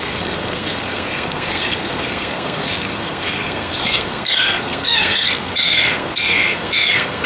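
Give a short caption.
Lewis's woodpeckers calling at a nest hole.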